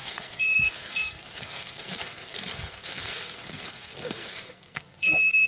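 Handheld metal detector pinpointer beeping at a steady high pitch over a metal target in the soil: one beep just under a second in, then two short beeps near the end, with rustling and scraping between.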